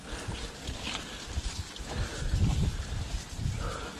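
YT Jeffsy full-suspension mountain bike ridden uphill along an overgrown dirt trail: tyres rolling over dirt, irregular low knocks and rattles from the bike, loudest a little past halfway, and leaves and stems brushing against the bike and rider.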